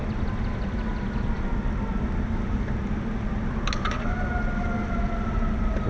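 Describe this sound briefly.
Steady low rumble of outdoor background noise.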